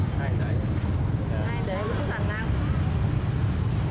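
Street noise: a steady low rumble, typical of passing traffic, with people talking in the background about two seconds in.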